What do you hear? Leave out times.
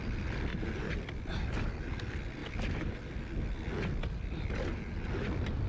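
Mountain bike descending a dirt trail: wind rushing over the microphone and tyres rumbling over dirt and gravel, with frequent short clicks and knocks as the bike rattles over bumps.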